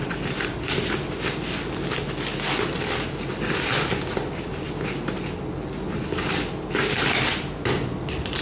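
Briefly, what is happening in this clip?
Bubble wrap and packaging being cut with scissors and pulled off a box by hand: scattered snips, crackles and crinkling rustles.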